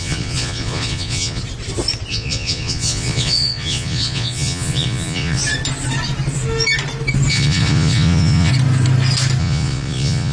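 Small motorcycle engine running with a steady low hum, growing louder for about two seconds near the end, with scattered clicks and rattles over it.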